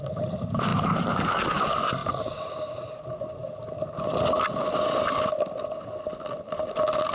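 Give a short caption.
Scuba diver breathing through a regulator underwater.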